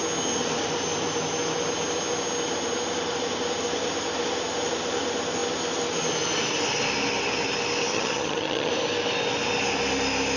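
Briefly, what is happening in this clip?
Table saw running with a steady whine while its blade rips a thin strip off the rounded edge of a length of wood. The sound of the cut changes several times as the wood is fed through.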